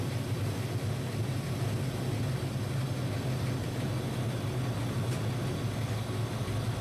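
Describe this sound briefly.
M62-type diesel locomotive's engine running steadily with a deep, even drone, heard from the driver's cab while hauling a loaded train of tank wagons, with rumbling running and track noise underneath.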